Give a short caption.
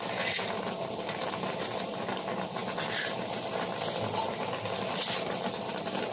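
A metal spoon stirring soya chunks in a steel kadai.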